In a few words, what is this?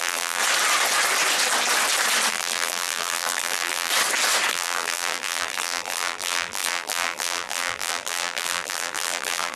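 applause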